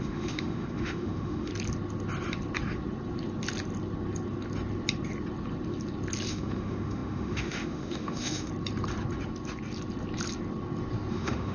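Chopsticks stirring noodles and soup in an instant-ramen cup: faint, irregular soft squishes and small wet sloshes with occasional light taps, over a low steady room hum. The stirring stops near the end.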